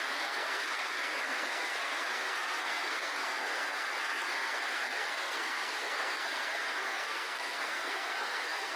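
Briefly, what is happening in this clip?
Heavy typhoon rain pouring steadily, a dense, even hiss.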